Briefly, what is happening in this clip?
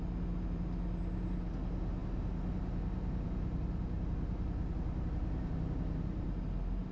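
A vehicle driving steadily on a snowy two-lane highway: continuous engine and tyre road noise with a steady low hum, unchanging throughout.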